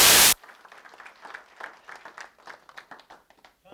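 Audience applauding, cut off abruptly about half a second in, followed by faint scattered claps.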